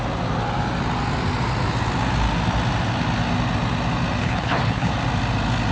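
Diesel engines of a Caterpillar tracked excavator and a Hino six-wheel dump truck running steadily, a low even drone, while the excavator loads sand into the truck.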